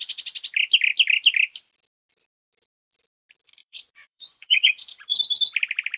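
A songbird singing quietly against an otherwise silent background. It gives fast, even trills and quick chirps, breaks off for about a second and a half, then resumes with more chirps and a final long trill.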